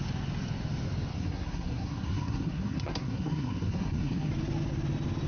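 Steady low engine rumble of road traffic, with a sharp knock about three seconds in, which fits the knife being set down on the wooden counter.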